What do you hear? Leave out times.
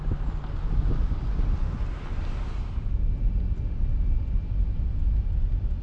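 A car being driven, heard from inside the cabin: a steady low rumble of engine and road noise.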